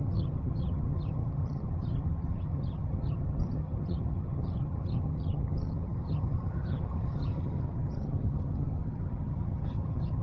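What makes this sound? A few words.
birds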